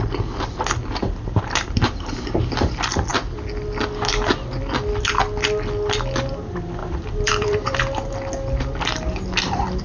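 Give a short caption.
A person chewing and biting into a Whopper with cheese: wet mouth clicks and squishing of bun and beef patty, with some crunchy bites.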